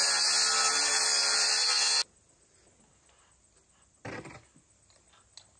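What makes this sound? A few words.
circular saw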